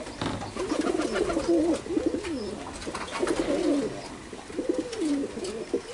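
Perm domestic pigeons cooing, a steady run of low, wavering coos repeated one after another, with a short click near the end.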